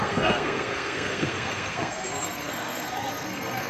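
Street ambience: a few words from people talking close by, over steady traffic-like background noise. A thin, faint high whine comes in about halfway through.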